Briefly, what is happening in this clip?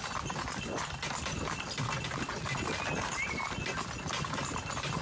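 Hooves of a two-horse team clip-clopping on a dirt track as they pull a cart, over a steady low rumble.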